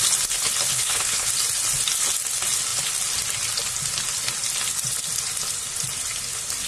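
Chopped onion sizzling and crackling in hot oil in a non-stick kadhai as it is fried toward golden brown, with a spatula stirring through it. The sizzle eases a little toward the end.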